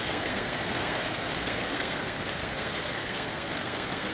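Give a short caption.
Steady downpour of rain and small hail, with gusty wind rumbling on the microphone and the noise swelling and easing slowly.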